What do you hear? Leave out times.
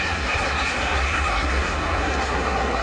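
Departing twin-engine jet airliner running at takeoff power, loud and steady, with a high whine over a deep rumble.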